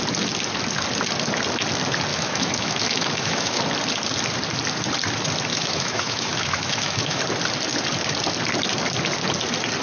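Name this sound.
rain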